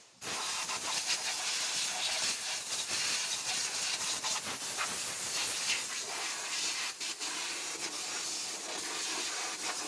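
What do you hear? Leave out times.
Hand-held compressed-air blow gun hissing steadily as it blows over a truck's diesel engine during engine cleaning.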